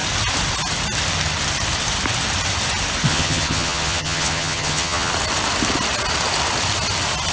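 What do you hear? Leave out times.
Hail falling steadily on a wooden deck and its railing: a continuous hiss of many small ticks.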